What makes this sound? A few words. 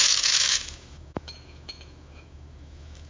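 frying food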